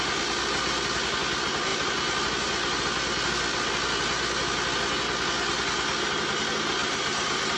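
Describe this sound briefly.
Single-cylinder two-stroke engine of a 2020 Honda CR125R running on choke just after its first start on a freshly rebuilt top end, through an FMF Fatty pipe with a Powercore 2 shorty silencer. It idles steadily.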